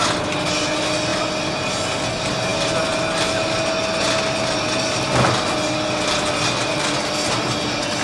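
Inside a moving city bus: steady drive noise with a constant whine, and a single knock about five seconds in.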